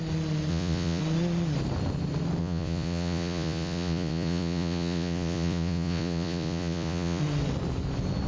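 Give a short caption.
Quadcopter's electric motors and propellers droning loudly, heard from the camera on board.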